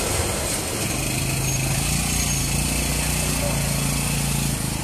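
A motorcycle engine running steadily close by, a low even engine note that sets in about a second in and drops away near the end, over street traffic noise.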